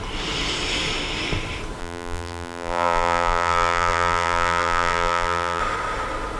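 A woman breathing deeply: an inhale about half a second in, then a long, slow exhale from about three seconds in until near the end.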